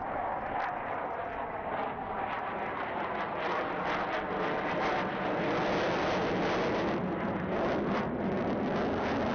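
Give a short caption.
An RF-4E Phantom II's twin J79 turbojets on a slow, gear-down pass.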